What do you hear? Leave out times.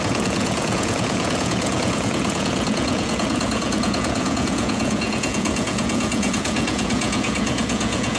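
Meadows grist mill, powered by a Farmall Cub tractor, grinding dried corn into grits: a loud, steady, rapid mechanical rattle from the running mill and its shaking sifter screen.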